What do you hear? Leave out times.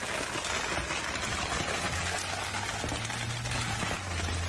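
Plastic water bottles strapped around a car wheel crackling and crunching in a dense run of clicks as the car rolls slowly on them.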